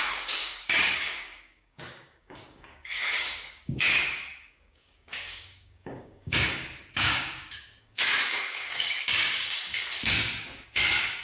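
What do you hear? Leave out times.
Rubber mallet knocking plastic tile-levelling clips off a newly laid tile floor: a fast run of sharp snaps and clatters as the clips break off and skitter across the tiles.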